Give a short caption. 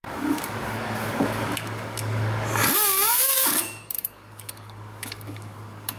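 Water pump pulley bolts being run in.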